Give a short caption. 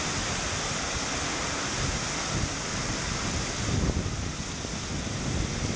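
Fountain jets splashing steadily, an even rush of falling water.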